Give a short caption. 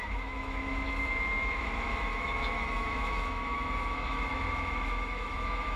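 Rally car driven hard on a stage, heard from inside its stripped cabin: the engine note climbs in several long pulls, over a heavy low rumble of road and tyres.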